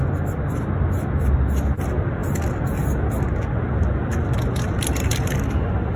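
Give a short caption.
Steady low rumble of city traffic, with several short hisses of an aerosol spray-paint can.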